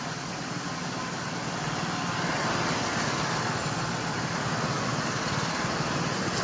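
A motor vehicle engine running steadily, a low hum that grows a little louder about two seconds in.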